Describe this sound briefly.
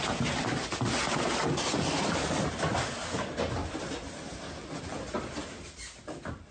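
Woven plastic feed sacks dragged across a concrete floor on a rope, rustling and scraping, mixed with a mule's hooves knocking on the concrete.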